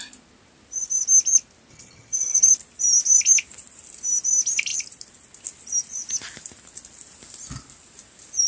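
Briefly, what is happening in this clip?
A small bird chirping over and over in short, high, quavering calls.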